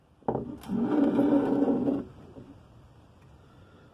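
A sharp click, then about a second and a half of squeaky scraping: something being slid across a surface.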